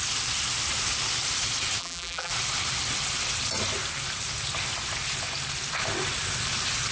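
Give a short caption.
Beef rib-finger strips sizzling steadily in butter in a stainless steel frying pan. A few sharp clicks of metal tongs against the pan ring out as the pieces are turned.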